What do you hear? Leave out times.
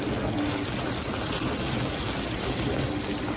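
Chicken pieces and shredded cabbage cooking in a frying pan with a steady, quiet hiss, and a few light clicks of a fork against the pan.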